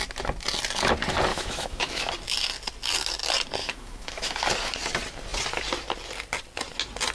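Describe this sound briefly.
Paper scraps and cut-outs rustling and crinkling as they are picked through and handled, in an irregular run of short crackles and light taps.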